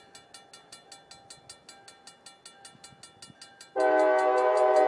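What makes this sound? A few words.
train horn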